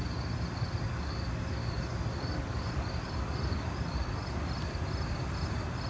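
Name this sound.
cricket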